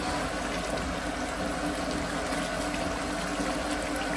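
Biryani masala of lamb and ground spices sizzling and bubbling steadily in a pot on the stove, with faint crackles over a steady low hum.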